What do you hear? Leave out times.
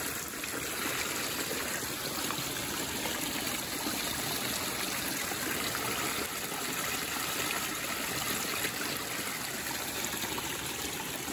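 Stream water flowing steadily, an even rushing trickle.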